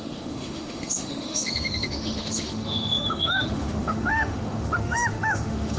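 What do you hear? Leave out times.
A flock of caged quail calling: quick runs of short, arched chirping calls in two spells, over many faint high chirps throughout.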